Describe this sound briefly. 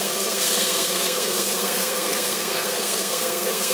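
A wok burner running steadily under a carbon-steel wok of hot oil, with the oil crackling and spitting.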